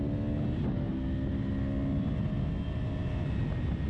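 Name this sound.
motorcycle engine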